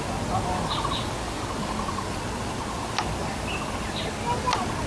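Two sharp clicks about a second and a half apart, over faint outdoor background with a few faint small-bird chirps.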